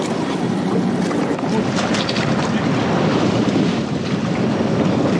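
A panga's outboard motor running at trolling speed, with wind buffeting the microphone and water rushing along the hull.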